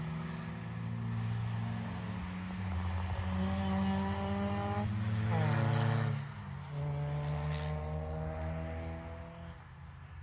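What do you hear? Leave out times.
Track cars passing on a race circuit, engines accelerating hard with the pitch climbing through the gears.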